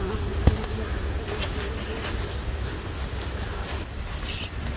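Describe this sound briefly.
Insects trilling steadily at a high pitch.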